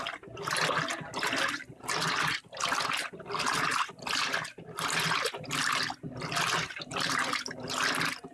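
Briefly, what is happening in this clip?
Electrolux LTM15 top-load washing machine in its agitation wash, churning a king-size duvet in soapy water.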